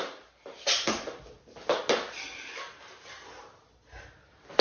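Bauer mini hockey sticks clacking against the puck and the wooden floor in play: a few sharp hits about a second apart, a quieter stretch, then another sharp hit near the end.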